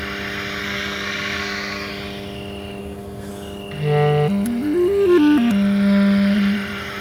Maribor, Slovenia - Free clarinet jamming with cricket and transformer
No processing, just raw sounds from abused clarinet along with a cricket and electric transformer station and some traffic.